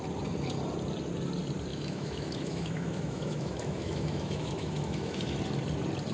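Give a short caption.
Water running and trickling steadily from the open end of a small pipe line after a water meter, a test of whether the line delivers water. A few faint clicks of handling sound over it.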